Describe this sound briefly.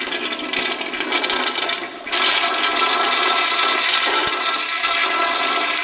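Kohler Dexter urinal flushed by a Sloan Royal low-consumption flushometer, rated at one gallon per flush.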